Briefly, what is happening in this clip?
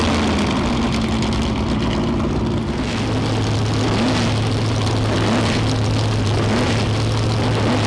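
Formula 5000 racing car's 5-litre V8 idling loudly with a steady low drone.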